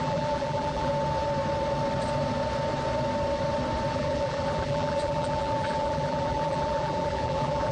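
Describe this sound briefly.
A stern trawler's deck machinery running while the trawl is shot.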